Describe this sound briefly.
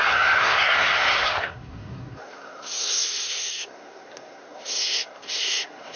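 Expanding spray foam hissing out of an aerosol can through its straw nozzle, filling a rust hole.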